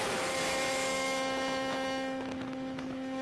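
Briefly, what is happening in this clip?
Motors of a radio-controlled model C-124 Globemaster heard from on board in flight: a steady whine of several tones over a rush of air.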